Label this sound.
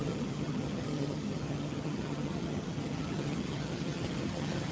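kart engines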